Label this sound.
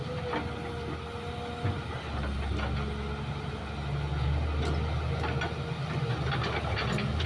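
excavator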